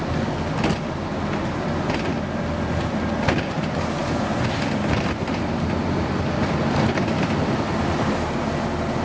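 Interior noise on the upper deck of a Scania N230UD double-decker bus under way: its five-cylinder diesel runs steadily beneath road and tyre noise. Sharp rattles from the body and fittings come a handful of times.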